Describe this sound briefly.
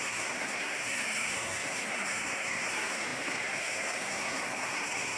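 Freight train of autorack cars rolling past at close range: a loud, steady rush and clatter of steel wheels on rail.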